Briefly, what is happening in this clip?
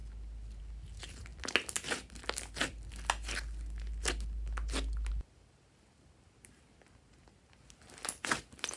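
Hands squeezing, stretching and folding a large mass of glossy slime, making sticky crackles, pops and tearing sounds in irregular clusters.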